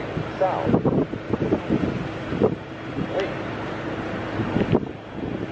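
Wind buffeting the microphone over road traffic, with indistinct speech; a steady low hum runs under it and stops about four and a half seconds in.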